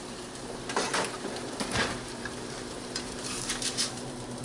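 Eggs frying in a nonstick skillet with a faint steady sizzle, and a spatula scraping and tapping against the pan several times, working under an egg that is sticking for lack of butter.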